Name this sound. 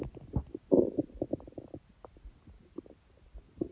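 stomach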